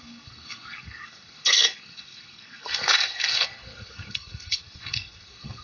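Small clicks, clinks and rustles of parts and tools being handled on a circuit board, with one short, louder scraping burst about one and a half seconds in and a flurry of clicks a second later.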